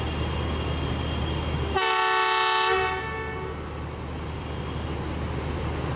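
Pakistan Railways diesel locomotive horn sounding one chord-like blast of about a second, over a steady low engine hum.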